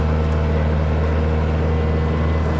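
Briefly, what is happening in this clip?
Diesel engine of a Kioti DK40se tractor running steadily under load, driving a PTO stump grinder, heard from inside the cab. Louder stretches of hissing noise come and go.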